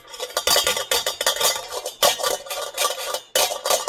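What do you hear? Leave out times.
Nested stainless steel mixing bowls rattling and clanking against each other as the stack is jiggled by hand.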